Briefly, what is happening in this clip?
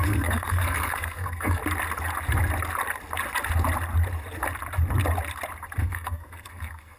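Seawater sloshing and splashing against a surfboard as a surfer paddles with his hands, heard close up from a camera on the board's nose, with an uneven low rumble of water buffeting the housing.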